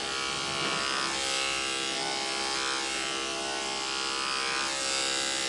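Electric dog-grooming clippers with a 7 blade, running with a steady hum as they are passed over a dog's coat.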